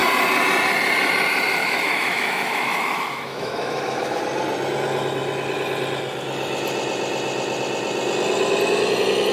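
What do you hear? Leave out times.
Sound modules in radio-controlled scale trucks and construction machines playing simulated diesel engine sound through small speakers, revving up and down several times.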